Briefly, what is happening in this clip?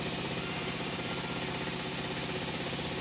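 Rotary veneer peeling machine running steadily while it peels a log, a continuous even machine drone with a steady hum.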